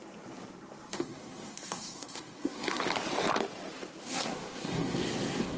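Handling of a white canvas tote bag: rustling fabric with several sharp clicks, busiest and loudest about three seconds in. About four and a half seconds in it gives way to a steady hum.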